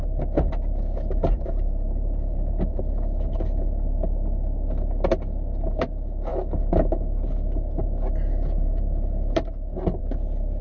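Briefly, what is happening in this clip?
Steady hum inside a car, with irregular plastic clicks and knocks as the cabin air filter housing behind the Toyota Prius glove box is handled, a few of the knocks louder than the rest.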